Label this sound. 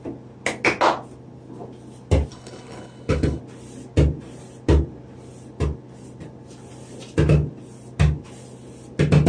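knocking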